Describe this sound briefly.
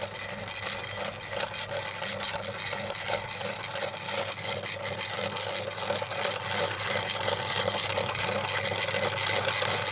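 Motor-driven meat grinder running steadily: a constant mechanical hum with small irregular ticks over it.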